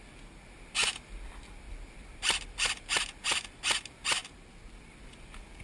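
Magpul Masada airsoft rifle firing single shots: one shot, another about a second later, then a quick string of six shots about three a second, stopping about four seconds in.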